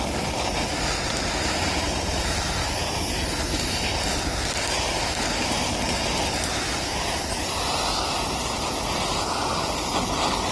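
Handheld propane torch burning with a steady rushing hiss as its flame is played over a brown-sugar glaze to caramelize it. The tone shifts slightly about seven and a half seconds in.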